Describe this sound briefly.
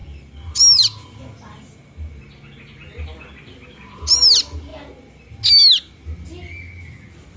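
Kaso-kaso nestlings calling.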